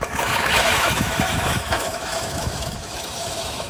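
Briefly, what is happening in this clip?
Scotts 16-inch push reel mower cutting grass.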